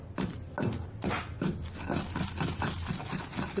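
Pestle pounding cucumber chutney in a granite stone mortar: dull knocks about every 0.4 seconds for the first second and a half, then softer, lighter strokes.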